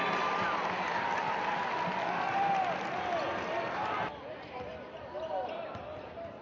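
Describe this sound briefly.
Live basketball game sound in an arena: the ball bouncing on the court amid crowd voices.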